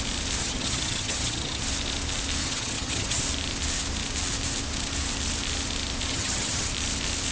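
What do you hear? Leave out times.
Steady hiss with a constant low hum underneath: the background noise of an old VHS tape transfer.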